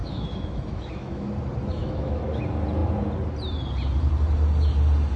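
Chickadees calling: two clear whistled notes that slide downward, about three seconds apart, with a few short faint chips between them. A steady low rumble underlies them and is the loudest sound.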